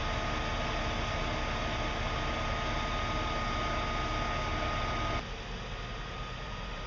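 Fire truck engine idling, a steady hum with a thin high tone over it; about five seconds in it drops suddenly to a quieter, duller rumble.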